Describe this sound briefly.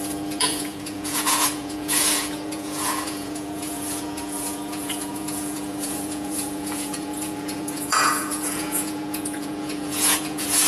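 Irregular clicks and knocks of hands handling a raw pork knuckle on a wooden cutting board and reaching into a small ceramic bowl of spice rub.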